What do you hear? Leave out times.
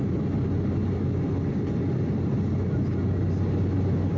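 Steady, deep cabin drone of an Embraer 190 airliner in flight, from its two wing-mounted GE CF34 turbofan engines and the airflow over the fuselage, heard from inside the cabin, with a constant low hum under it.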